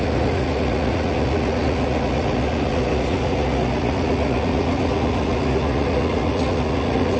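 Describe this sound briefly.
A crane lorry's engine idling steadily, a continuous low hum that holds the same pitch throughout.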